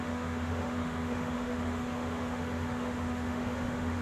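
Steady hum of a ship's machinery running: a constant low drone with a held mid-low tone under an even hiss.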